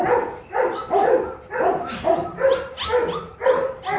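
Rottweilers barking in a rapid, continuous series, about two to three barks a second.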